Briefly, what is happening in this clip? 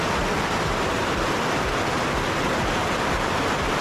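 Fast-flowing river water rushing, a steady loud noise.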